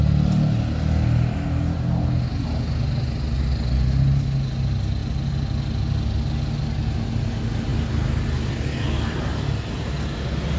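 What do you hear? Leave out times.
Street traffic.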